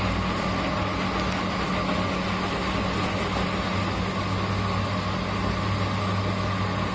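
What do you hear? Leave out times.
Early-1970s V-Zug Adora 4 front-loading washing machine running its wash, the drum turning the laundry through the water with a steady motor hum.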